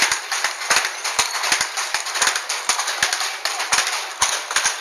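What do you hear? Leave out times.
Wooden ATBM handlooms weaving lurik cloth.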